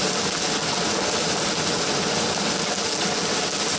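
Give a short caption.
Wildfire burning through standing conifers: a steady hiss with scattered sharp crackles and pops of burning wood.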